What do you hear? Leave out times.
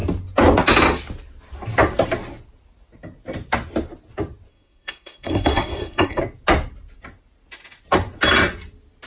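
Hammer knocking on the wooden sides of an old light box to knock apart its brad-nailed trim, in several clusters of strikes and wooden thuds.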